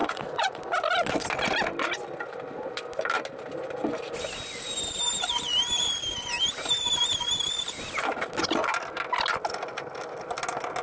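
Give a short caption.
Metal clicking and clanking of hand tools and a body bolt as it is worked into a misaligned body-to-pan bolt hole.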